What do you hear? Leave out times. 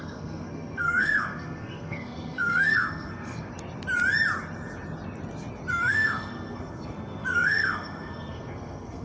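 A bird calling over and over.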